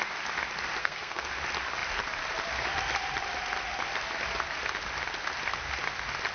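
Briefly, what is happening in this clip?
A quiet hum.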